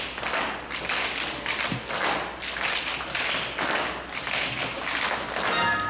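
Tap shoes of a line of dancers striking a wooden stage in an unaccompanied tap break, a quick irregular run of taps and stamps. About five and a half seconds in, a short burst of band chords comes back in.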